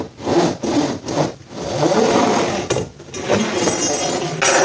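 A long steel rod being drawn out through holes in a row of plywood partitions, scraping in a series of short pulls, with a louder, sharper scrape near the end.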